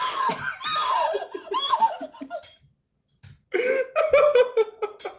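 A man laughing in two spells, with a short pause between them.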